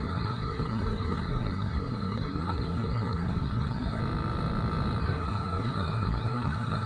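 Chassis noise from the Dodge Dart's failing left front wheel bearing, picked up by a Steelman ChassisEar wireless transmitter and played through the receiver's speaker while driving: a steady rumble with a fast clicking from the bad bearing. Just before the end a click as the receiver is switched to another channel, and a steady tone takes over.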